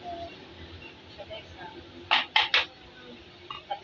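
Three quick clinks of kitchenware knocking together, a little over two seconds in.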